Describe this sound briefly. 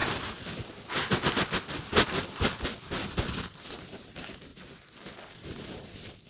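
Threshed buckwheat debris (chopped stems, chaff and seed) pouring out of a woven sack onto a spread sheet.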